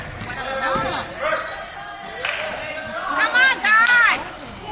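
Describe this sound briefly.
Basketball bouncing on a hardwood gym floor at a free throw, a few separate bounces.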